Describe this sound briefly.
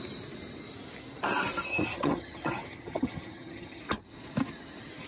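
Several sharp knocks and clatters as a large plastic water jug and a metal cooking pot are handled on a steel camp-kitchen counter.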